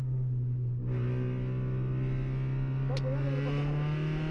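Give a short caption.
Car engine under hard acceleration on a track.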